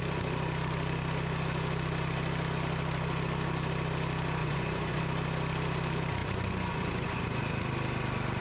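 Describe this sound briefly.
A 301cc single-cylinder OHV Honda GX-clone engine on a DR stump grinder runs steadily on its first run after a carburetor replacement. It is burning off the fuel that had flooded its crankcase.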